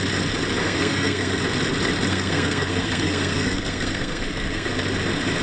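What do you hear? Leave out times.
Kubota DC-70Plus rice combine harvester's diesel engine running steadily under load as the machine cuts and threshes rice, a continuous low drone with no break.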